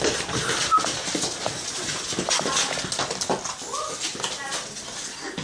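Small white dog moving around on a wooden floor, its claws clicking, with a couple of brief whines.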